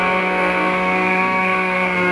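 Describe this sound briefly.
34cc TH3400 two-stroke brush cutter engine revved up and held at high revs.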